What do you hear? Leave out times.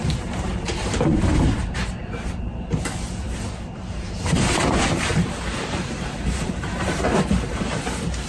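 Cardboard shipping boxes being handled and opened, with irregular scrapes, rustles and knocks of cardboard.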